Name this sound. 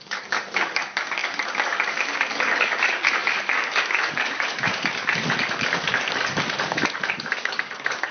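audience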